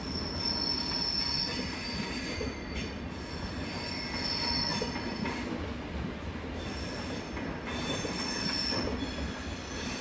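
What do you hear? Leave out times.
Railway wheels squealing on the curves and points of a station approach: high-pitched squeals that come and go over a steady rolling rumble, with occasional clicks of wheels over the points.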